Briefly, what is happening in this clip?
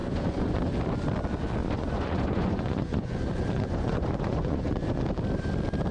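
Steady wind rushing over the microphone of a rider on a Kuberg electric dirt bike at about 50–65 km/h, with a few faint rising whines.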